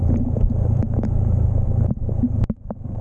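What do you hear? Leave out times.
Wind rushing over an action camera's microphone on a Yamaha MT-15's ride at speed, with the bike's single-cylinder engine running underneath. The noise drops out briefly a few times.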